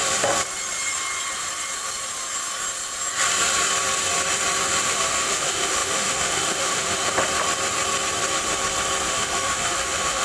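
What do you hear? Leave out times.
Bandsaw mill cutting a rubberwood log: a steady machine sound with a loud, hissing rasp during each stretch of cutting, dropping back to the quieter run of the blade between stretches.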